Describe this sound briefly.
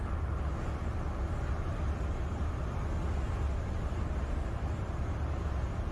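International semi truck's MaxxForce 13 diesel engine and tyre/road noise heard from inside the cab while cruising at highway speed: a steady, even drone with a strong low rumble.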